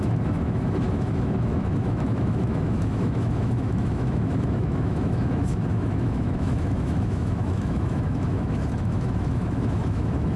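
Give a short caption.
Cabin noise inside an Airbus A350-900 rolling out and taxiing after landing: a steady low rumble.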